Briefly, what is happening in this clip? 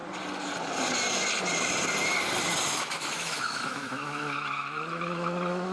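A Škoda Fabia rally car at full stage pace. The engine revs climb and fall several times as it shifts and lifts for corners, and tyres scrabble and slide on loose dirt and gravel between the revs.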